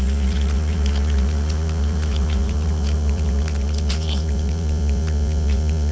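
Steady electrical mains hum with buzzing overtones from a faulty recording setup, a few faint clicks on top.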